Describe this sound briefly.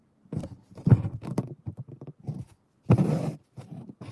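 Needle and thread being pulled through embroidery fabric again and again while working chain stitch.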